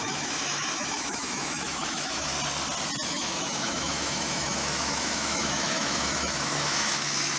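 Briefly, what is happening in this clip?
Kärcher high-pressure washer running steadily, its jet spraying water against a concrete wall.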